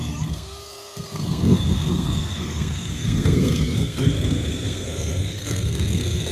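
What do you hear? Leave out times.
Battery-powered chainsaw cutting through a dead tree limb.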